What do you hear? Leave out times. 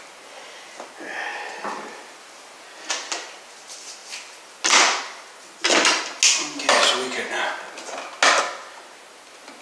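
Hand tools and copper wires being worked at an electrical box: scattered clicks and snaps over light rustling.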